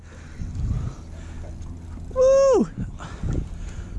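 A single high vocal cry a little over two seconds in, held briefly and then falling steeply in pitch, over a low steady background rumble.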